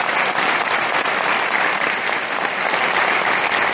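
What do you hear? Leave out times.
A large audience applauding steadily after a choir performance.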